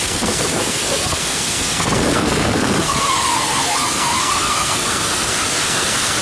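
Freefall wind rushing over a skydiver's helmet-mounted camera microphone, a loud steady roar. A wavering whistle joins it for a few seconds from about two and a half seconds in.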